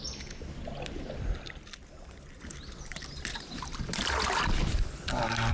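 Handling noises in a plastic kayak: faint clicks and rustles at first, then louder irregular knocks and rustling from about four seconds in.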